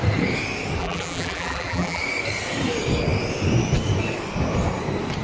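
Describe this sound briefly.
Several radio-controlled off-road buggies racing, their motors whining up and down in pitch as they accelerate and brake, overlapping one another, over the rumble of tyres on the track.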